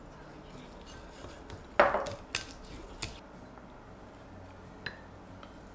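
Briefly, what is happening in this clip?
Dishes and utensils being handled.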